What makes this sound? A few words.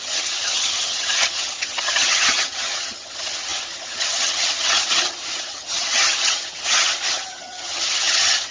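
rustling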